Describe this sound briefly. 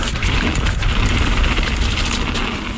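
Mountain bike riding fast down a rough trail, heard from a camera on the rider: wind buffeting the microphone as a steady low rumble, tyres hissing over stones and grit, and the bike rattling with frequent clicks and knocks.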